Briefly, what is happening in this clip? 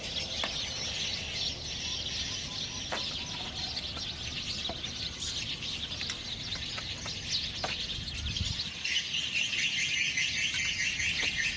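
Wooden club knocking on bamboo floor slats.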